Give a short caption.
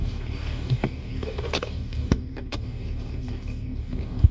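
Scattered light clicks and taps of a screwdriver against a screw and plastic console trim as the screw is worked out.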